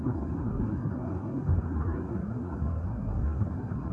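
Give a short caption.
Steady, muffled underwater ambience: a low rushing water rumble with no distinct events.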